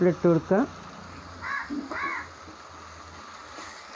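A voice speaks for about the first second, then two short caw-like calls come about two seconds in, over a faint steady sizzle of koorka stir-frying in the pan.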